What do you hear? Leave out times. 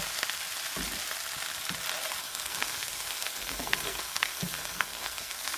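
Fried rice sizzling in a frying pan as it is stirred and turned over with a metal slotted spatula, the spatula scraping and clicking against the pan in short irregular strokes.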